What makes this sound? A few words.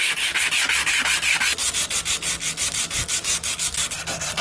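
sandpaper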